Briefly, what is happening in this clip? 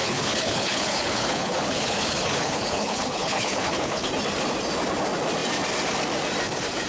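Autorack freight cars rolling past close by: a loud, steady rumble of steel wheels on rail, with faint high wheel squeals coming and going.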